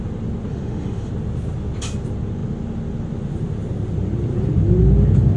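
Isuzu Erga Hybrid city bus heard from inside: a steady low rumble, a short hiss of air about two seconds in, then a rising whine as the bus pulls away, growing louder over the last second or so.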